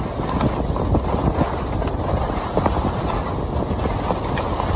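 Skis scraping and chattering over firm, chopped-up snow while skiing downhill: a continuous rough rumble with many small irregular clacks and knocks.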